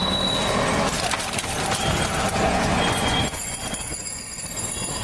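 Auto-rickshaw riding through a street, heard from inside: its small engine running under a dense rattle and road noise, easing off somewhat about three and a half seconds in.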